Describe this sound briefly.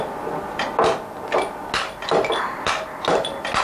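A baby knocking a hard plastic toy against the wooden tray of a high chair.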